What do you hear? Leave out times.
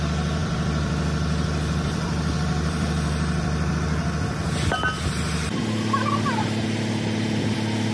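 An engine running steadily with a low, even drone.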